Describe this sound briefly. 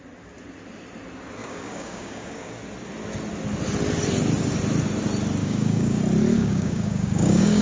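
Honda Beat ESP scooter's small single-cylinder engine running, getting louder.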